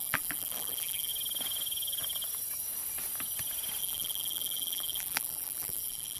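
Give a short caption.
Insects chirping.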